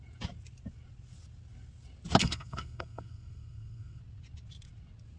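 A few sharp clicks and knocks from a flat iron being handled and clamped on hair, the loudest cluster about two seconds in, over a low steady hum.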